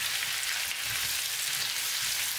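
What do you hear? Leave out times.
Chicken and vegetables sizzling steadily in oil in a frying pan, with a few soft knocks and scrapes from a spatula stirring.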